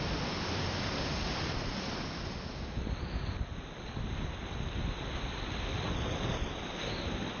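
Whitewater rapids rushing loudly right around a kayak in the current, with churning water splashing close to the boat.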